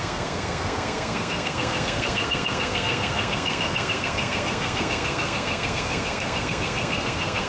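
A faint, high trilling call: a long run of quick, evenly spaced notes that starts about a second in and holds steady to the end, over faint outdoor background hiss.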